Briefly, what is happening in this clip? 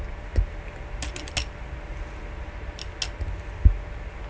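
Metal spoon clinking and tapping against a ceramic sauce bowl and cockle shells while sauce is spooned on: a handful of light, scattered clicks.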